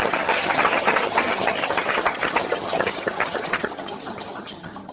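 Audience of schoolchildren and adults applauding with dense clapping that thins out and fades away over the last second or two.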